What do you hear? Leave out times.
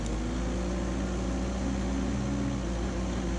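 Knikmops KM 180 TE mini loader's engine and hydraulics working the tree clamp, the engine note rising and falling as the boom lifts and the clamp grips.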